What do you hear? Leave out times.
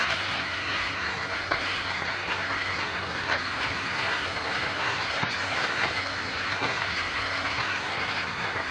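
Onboard sound of a vehicle being driven along the road.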